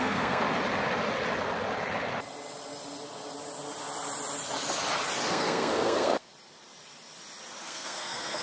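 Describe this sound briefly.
Jet fighters' engines at full thrust during carrier catapult launches.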